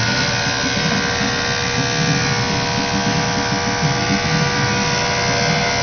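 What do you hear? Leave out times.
Electric hair clippers running steadily with an even buzz as they trim a schnauzer's coat.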